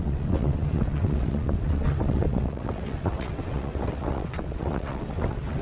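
Storm-force wind buffeting the microphone on the open deck of a fishing vessel in heavy seas: a deep, steady rumble under the rush of breaking waves, with many short crackles throughout.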